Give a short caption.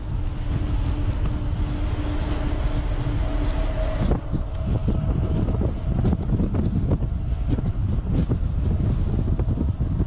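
Strong wind buffeting on the microphone of a mountain bike descending a paved road at speed, steady throughout, with a faint hum that shifts in pitch now and then.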